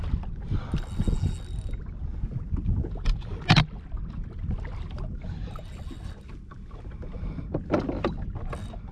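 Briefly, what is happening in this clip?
Water rushing and lapping against the hull of a Sea-Doo FishPro personal watercraft riding at anchor in a strong current: a steady low rumble, broken by scattered short sharp clicks and knocks.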